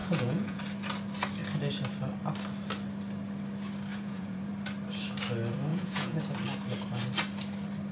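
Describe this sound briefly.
Crinkling and rustling of plastic and cardboard food packaging being handled, opened and torn by hand, in irregular bursts over a steady low hum.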